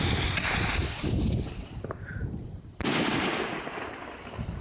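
Aerial fireworks exploding overhead. One sharp bang comes about three seconds in, and its sound fades away slowly.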